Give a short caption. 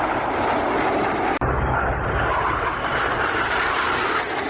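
Northrop F-5E Tiger II jet fighters flying past in formation, their turbojet engines giving a loud, steady rushing roar.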